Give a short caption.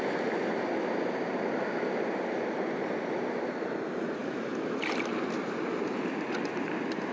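Steady rushing outdoor background noise.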